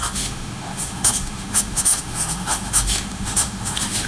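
Felt-tip marker pen writing on a sheet of paper: faint, irregular short strokes as letters are written.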